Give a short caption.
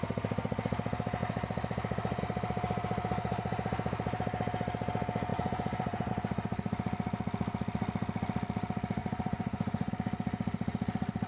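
Small petrol engine running steadily on methylated spirits, with a whine above the engine note.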